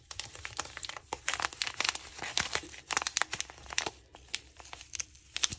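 Foil packaging crinkling and crackling as it is handled and crumpled in the hand, in quick, irregular bursts of crackle.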